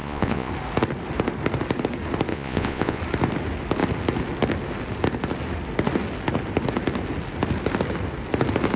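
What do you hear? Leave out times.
Aerial fireworks going off in a continuous barrage.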